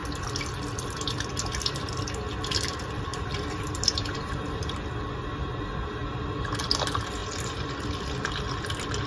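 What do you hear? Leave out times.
Fresh water flushing the last descaling solution out of a tankless water heater, running from the flush hose into a bucket of solution with a steady trickle, bubbling and scattered small splashes.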